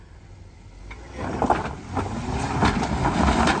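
Jeep Wrangler's engine revving hard under throttle as it crawls up a pile of boulders, starting about one and a half seconds in. Tyres scrabble over the rocks, with several sharp knocks and scrapes of rock against the tyres and underbody.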